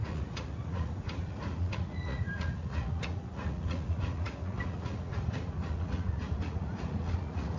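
Grand Sierra miniature steam train riding along its track, heard from a passenger car: a steady low rumble with sharp clicks two to three times a second from the wheels running over the rail joints.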